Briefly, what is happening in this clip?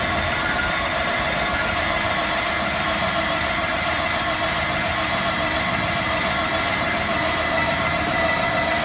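Electric trailer tongue jack's motor and gearing running with a steady whine, driving the jack.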